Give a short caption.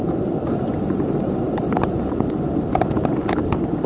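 Typhoon wind gusting hard against the camera microphone in driving rain, a steady low rumble with scattered ticks of raindrops striking the camera.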